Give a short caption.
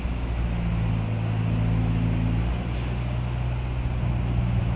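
Heavy fire truck's diesel engine running steadily.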